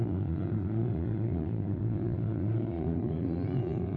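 A powerboat engine running steadily at speed, its pitch wavering slightly.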